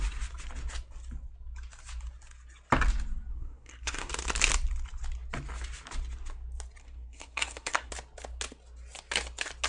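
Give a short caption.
A tarot deck being shuffled by hand.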